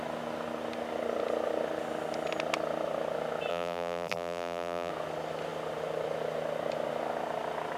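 Distant Agusta A109E twin-turbine helicopter on its landing approach: a steady hum of engines and rotor. A couple of faint clicks come through about two and a half and four seconds in.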